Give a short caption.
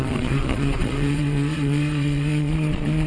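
Rally car engine heard from inside the cabin under hard acceleration on a dirt stage.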